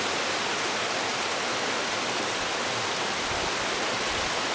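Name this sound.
flowing water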